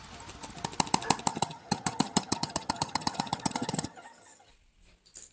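A computer mouse clicked rapidly, about ten clicks a second, from about a second in until about four seconds in, then a few fainter clicks trailing off.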